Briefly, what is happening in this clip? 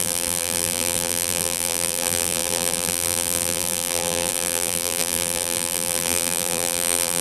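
100 W laser cleaner ablating marine organic growth off a nickel-aluminium-bronze boat propeller: a steady, even hiss with a constant tone underneath.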